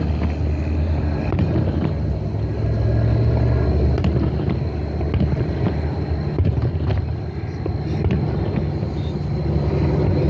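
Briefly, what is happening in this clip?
Aerial fireworks bursting at a distance: irregular bangs and crackles over a steady low rumble.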